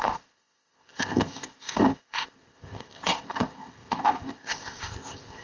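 Close-up handling of a clear plastic ring-binder journal: scattered taps, rustles and clicks of plastic and paper as it is moved and opened. The sharpest click comes about three seconds in.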